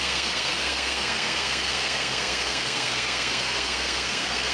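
Stream rushing and cascading over rocks: a steady, even rush of water with a low rumble underneath.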